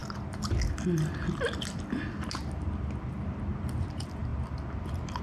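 Close-up mouth sounds of someone eating Korean fried rice cakes in sticky sauce: soft wet clicks and smacks of chewing and a fork-fed bite. A short hummed voice sound comes about half a second in.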